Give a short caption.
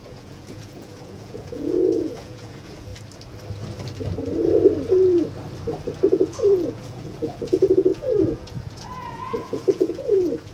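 Domestic pigeons cooing.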